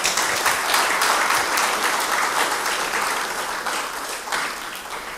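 Congregation applauding: a dense patter of many hands clapping, easing slightly and then cutting off suddenly near the end.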